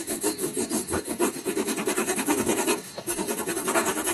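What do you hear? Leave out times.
6B graphite pencil shading on paper: faint, rapid back-and-forth strokes of the lead rubbing and scratching across the sheet.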